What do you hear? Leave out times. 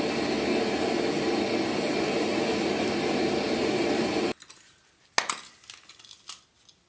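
A gas burner roars steadily and loud.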